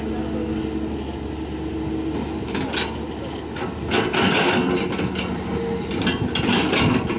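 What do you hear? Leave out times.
Hyundai crawler excavator's diesel engine running steadily under working load.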